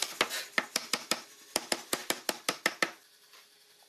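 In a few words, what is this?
hammering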